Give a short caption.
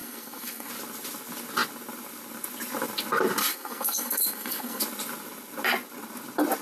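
Wooden spoon knocking and scraping against a non-stick wok as vegetables are stirred.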